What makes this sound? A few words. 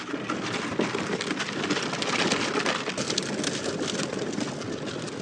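rain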